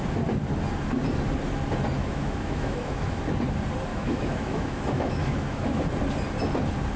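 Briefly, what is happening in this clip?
Toyohashi Railway 1800-series electric train running along the line, heard from inside the car: a steady rumble of wheels on rail with a low motor hum and occasional faint clicks.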